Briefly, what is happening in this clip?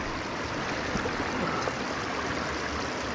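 Stream water running and falling over rocks, a steady rushing sound.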